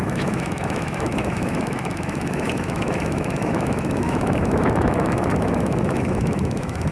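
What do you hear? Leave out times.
A commuter motorcycle's engine running steadily as the bike rides along, mixed with wind rushing over the microphone.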